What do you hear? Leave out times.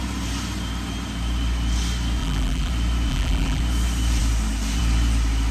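Supercharged V8 of a ProCharger D1X-boosted Pontiac G8 GT running on a chassis dyno under load.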